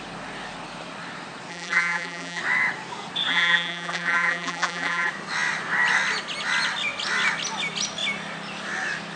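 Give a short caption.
Crows cawing.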